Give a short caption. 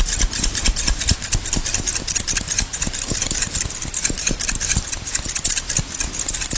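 Two pairs of steel barber scissors snipped rapidly and without pause, very close to a microphone: a continuous stream of crisp, high metallic snips.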